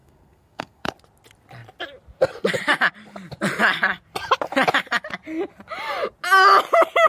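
Girls' voices in loud, broken outbursts of coughing, laughing and squealing, starting about one and a half seconds in, with no clear words.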